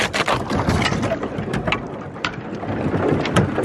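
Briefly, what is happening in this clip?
Canoe hull breaking through lake ice about an inch thick.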